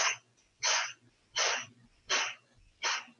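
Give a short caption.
Kapalabhati breathing.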